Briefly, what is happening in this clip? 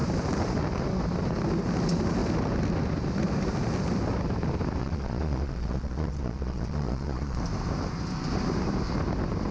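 Datsun 280ZX race car's straight-six engine running steadily on track, heard from inside the car through a helmet-mounted microphone, with wind buffeting the mic.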